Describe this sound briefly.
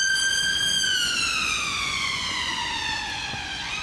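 Emergency vehicle siren passing: a slow wail.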